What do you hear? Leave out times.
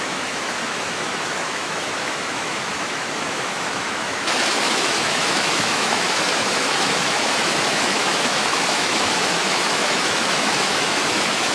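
Fast-flowing River Etive running shallow over stones.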